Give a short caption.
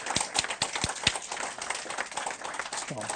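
Audience applauding, a dense patter of many hands clapping.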